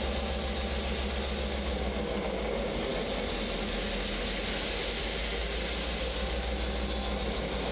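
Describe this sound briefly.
NMBS class 62 diesel locomotive's two-stroke V12 engine running steadily at low power as the locomotive creeps slowly past with its ballast train.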